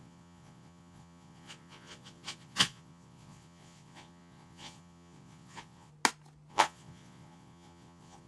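Clicks and taps of a Blu-ray disc and metal steelbook case being handled: a few light ticks, one loud sharp click about two and a half seconds in, and two more close together about six and a half seconds in.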